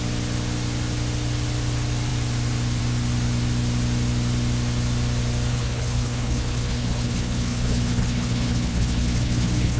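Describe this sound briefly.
Steady electrical hum with several evenly spaced pitched lines under a constant hiss, nothing else: the noise floor of an old videotape recording.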